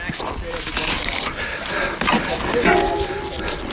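Scuffling and sharp knocks of a mountain bike being handled on a dirt trail as the rider untangles it from a tree after getting stuck. Breaths and a brief held voice sound come about three seconds in.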